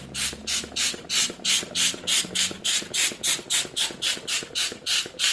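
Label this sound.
spray bottle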